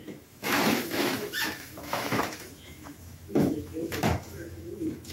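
Rustling and handling noise, loudest for about two seconds near the start, then two sharp knocks a little past halfway.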